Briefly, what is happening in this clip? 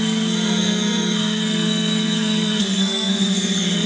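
Multirotor drone's electric motors and propellers whining steadily in a hover, heard close up from on board as several layered tones.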